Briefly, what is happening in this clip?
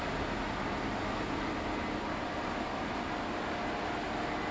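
Case IH 8250 Axial-Flow combine harvesting wheat at close range: a loud, steady din of engine and threshing machinery, with a faint steady whine running through it.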